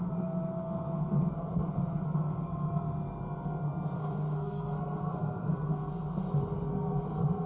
Plaisance, Paris, France - Train from Paris
A quite experimental sound, but I was wishing to do it just one time. This is a train going out from Paris, and recorded with contact microphones sticked on the train metallic structure. Switches are numerous here, that's why I recorded this train.